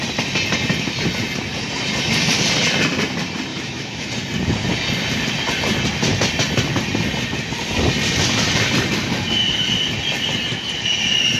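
Passenger express coaches rushing past at speed, their wheels clattering over the rail joints. From about two-thirds of the way in, a high steady whine rises over the rush, and the noise dips as the last coach goes by near the end.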